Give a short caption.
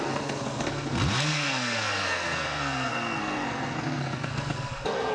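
Enduro dirt bike engines revving hard on a steep hill climb, the pitch swinging up and down in quick waves as the throttle is worked.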